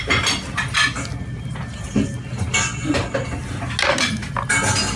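A boning knife clicking and knocking against a plastic cutting board while a whole chicken is cut off the bone by hand: a handful of separate sharp clicks, the loudest about four seconds in.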